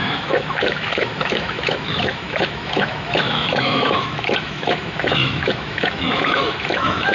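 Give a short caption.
A pig eating azolla out of a shallow metal bowl.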